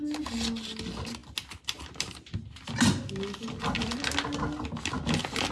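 Kitchen scissors snipping through a plastic poultry bag, with the plastic crinkling: a run of irregular sharp clicks and rustles, and one loud knock about three seconds in.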